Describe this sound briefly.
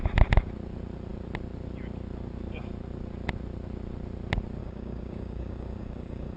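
Handling noise.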